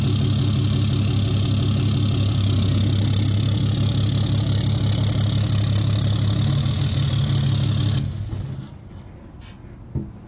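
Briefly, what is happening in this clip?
6.7L Cummins inline-six turbo diesel in a Dodge Ram 2500 idling through its stock 4-inch exhaust tip.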